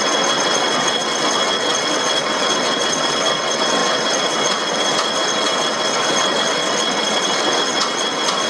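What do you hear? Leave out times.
Metal lathe running under power, taking a fine skim cut along a steel pipe: steady machine noise with a high, steady whine.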